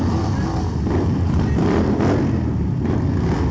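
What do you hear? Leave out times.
Harley-Davidson V-twin motorcycle engine running loudly.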